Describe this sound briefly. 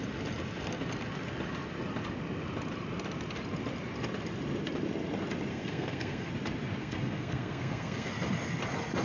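Goods train of wagons rolling past behind a Q class 0-6-0 steam locomotive, the wheels clattering over rail joints and growing louder throughout.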